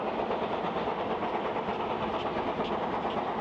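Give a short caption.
Great Western Railway Manor-class 4-6-0 steam locomotive No. 7822 Foxcote Manor approaching under steam.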